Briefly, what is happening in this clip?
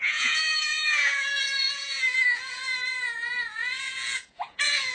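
Baby crying in loud, high wails: a couple of short sobs.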